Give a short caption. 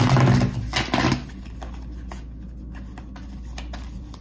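A deck of oracle cards shuffled by hand: light, quick flicks and taps of the cards.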